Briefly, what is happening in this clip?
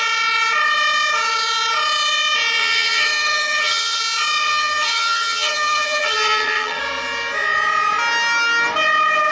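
German two-tone emergency sirens (Martinshorn) of an approaching ambulance and fire engines, alternating steadily between a high and a low tone, with several horns overlapping and growing louder as the convoy nears.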